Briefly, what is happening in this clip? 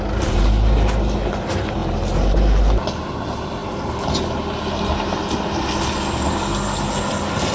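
Jeep Wrangler Unlimited's 3.6-litre V6 running low and steady as the Jeep crawls slowly past over rocks, its 33-inch tyres crunching over stones, with a few sharp cracks from rocks underneath.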